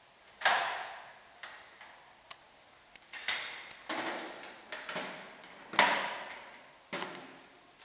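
Footsteps on a bare concrete floor, echoing in an empty unfinished room: a series of uneven steps, loudest about a second in and about six seconds in, with a few sharp clicks between them.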